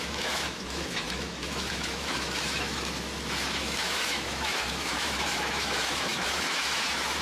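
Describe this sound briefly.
Clay roof tiles, brick and timber crashing and clattering down as an excavator's hydraulic demolition crusher breaks through a house roof and wall. The excavator's diesel engine runs as a steady low hum underneath.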